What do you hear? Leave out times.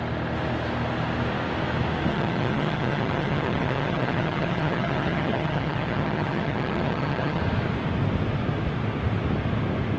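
Motorcycle engine running steadily at cruising speed, mixed with wind and road noise, while riding through a covered underpass.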